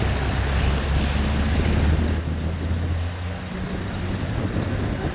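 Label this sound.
truck engine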